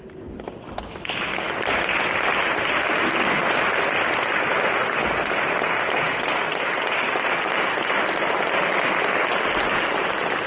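Audience applause, dense steady clapping that starts about a second in and dies away near the end, welcoming the soloist onto the stage.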